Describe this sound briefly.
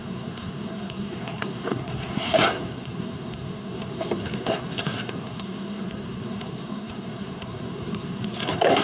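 Hands handling flowers and paper wrapping on a wooden table.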